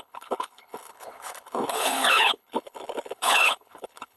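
Cordless drill driving small screws into a brass hinge on a wooden box, in several short bursts of motor whine, the longest and loudest about halfway through, with light clicks between.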